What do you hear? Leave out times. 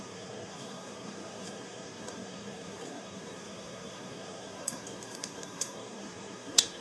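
Cooked crab eaten by hand: wet squishing and sucking as meat is pulled from the shell and eaten off the fingers.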